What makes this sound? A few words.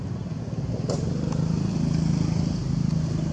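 engine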